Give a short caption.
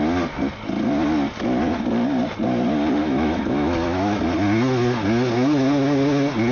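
Dirt bike engine revving up and down under load on a steep climb, the pitch rising and falling with the throttle.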